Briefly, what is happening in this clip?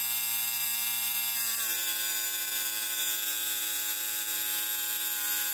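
Small electric vacuum pump of a home-built VacPen pickup pen running with a steady buzzing hum.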